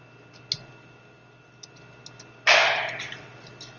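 A few light computer mouse clicks in a quiet room. About two-thirds of the way through comes a short rush of hiss-like noise, the loudest sound, which fades away over about half a second.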